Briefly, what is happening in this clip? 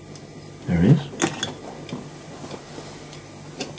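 A few short clicks, clinks and scrapes of fly-tying tools being handled at the vise.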